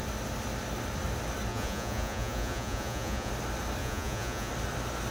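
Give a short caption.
Steady background drone of running machinery: a low hum under an even rushing noise.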